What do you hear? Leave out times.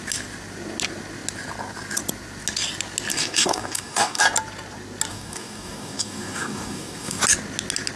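Light clicks and clinks of metal tweezers against small glass vials, and glass vials being set down on a metal tin lid, in scattered clusters of taps.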